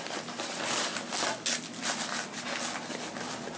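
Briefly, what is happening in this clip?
Soft rustling and light handling noises of wrapped pads being pushed into a small bag.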